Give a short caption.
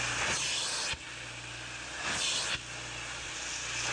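Carpet extractor's hand tool spraying and sucking on carpet: a steady hiss of suction over a low steady hum.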